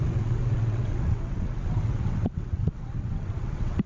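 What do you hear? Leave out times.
Off-road 4x4's engine working in low gear through a shallow stream crossing and up the rutted bank, its note dipping and rising with the throttle.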